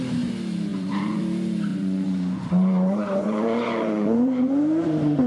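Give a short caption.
BMW M3 (E36) rally car's straight-six engine at full stage pace, its revs rising and falling repeatedly with throttle lifts and gear changes as it approaches and passes.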